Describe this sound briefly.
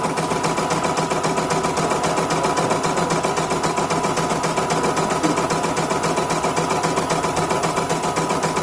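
CNY E900 portable embroidery machine stitching a design: a fast, even needle rhythm over a steady motor hum, unbroken throughout.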